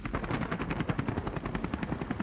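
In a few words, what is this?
helicopter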